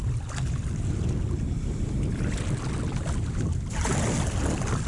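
Wind buffeting the microphone with a heavy low rumble, over water lapping and splashing against a kayak's hull. The splashing hiss grows louder about two seconds in and again about four seconds in.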